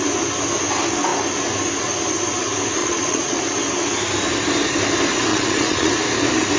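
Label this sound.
stand mixer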